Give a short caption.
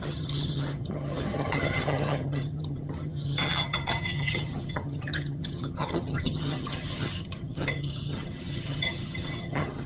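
A person chewing mouthfuls of chocolate puffed cereal in milk, with a metal spoon clinking and scraping against a glass bowl now and then.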